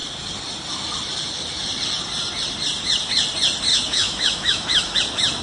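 A bird calling outdoors: a steady high note, then a fast series of short, falling high notes, about five a second, growing louder through the second half.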